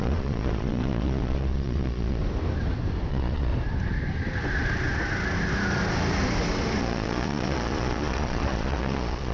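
Racing kart engine running under throttle, heard from on board, with wind buffeting the microphone. A higher whine rises and fades about five seconds in.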